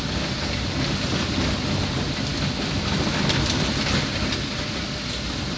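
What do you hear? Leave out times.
Road noise inside a car driving over a rough, wet, unsealed road: a steady low rumble of engine and tyres.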